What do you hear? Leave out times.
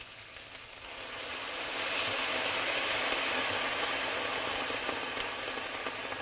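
White wine poured into a hot stainless steel sauté pan of cherry tomato, olive and garlic sauce, sizzling as it hits.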